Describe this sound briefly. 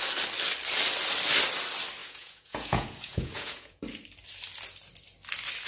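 Plastic packaging wrap crinkling and rustling as the desk lamp is pulled out of its cardboard box and unwrapped.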